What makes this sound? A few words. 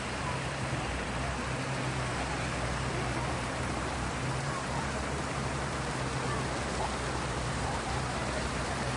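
fountain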